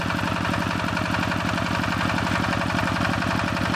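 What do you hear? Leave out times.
Single-cylinder diesel engine of a walk-behind tractor running steadily under load as it pulls a wheat seed drill, with an even, rapid knocking beat.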